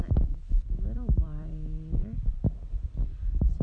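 A speaker's drawn-out hesitation sound, a held 'mmm' of about a second, among a series of short low thumps and clicks over a steady low hum.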